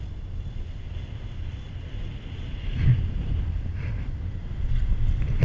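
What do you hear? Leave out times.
A Poma four-seat chairlift in motion: steady low rumble with wind on the microphone.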